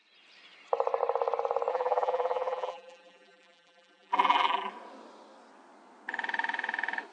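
Three woodpecker drum rolls on wood in turn. First comes a long, slow roll of about two seconds from a black woodpecker. A little past halfway a great spotted woodpecker gives a short, loud burst, and near the end a lesser spotted woodpecker gives a quieter, higher roll of about a second.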